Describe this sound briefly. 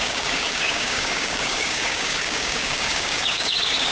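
Songbirds singing.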